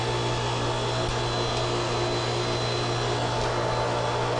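Steady hum and whir of machinery running in a yacht's engine room, with a constant low hum and a faint high whine over it.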